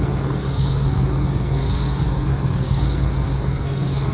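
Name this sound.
insects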